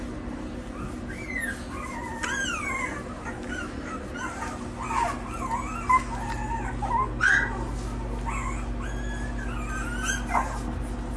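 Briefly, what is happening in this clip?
Dog whimpering: a long run of short, high whines that bend up and down in pitch.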